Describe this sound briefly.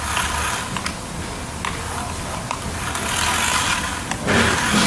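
Electric motor and plastic gearbox of a 1/18-scale radio-controlled toy buggy whirring in spurts as it drives and turns, with scattered clicks and rattles from the toy on the hard floor.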